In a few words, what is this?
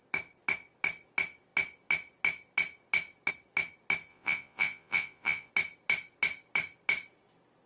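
hammer on anvil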